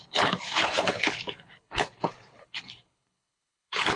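Plastic parcel wrapping and bubble wrap crinkling and tearing as a package is ripped open by hand, with a sharp snap about two seconds in. The sound cuts out completely for about a second near the end, then the crinkling resumes.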